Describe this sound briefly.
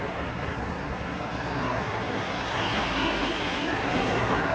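Road traffic going by.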